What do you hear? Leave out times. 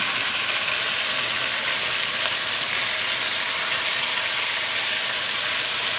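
Rabbit pieces frying in hot olive oil in an enameled cast-iron pot, a steady sizzle as the meat browns.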